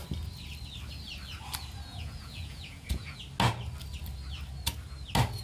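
Cleaver chopping through cooked duck on a round wooden chopping block: one chop at the start, then a run of four sharp chops with a few lighter knocks in the second half. Chickens peep and cluck in the background through the first half.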